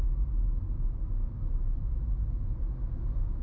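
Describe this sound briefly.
Car interior road noise picked up by a windshield-mounted camera: a steady low rumble of engine and tyres.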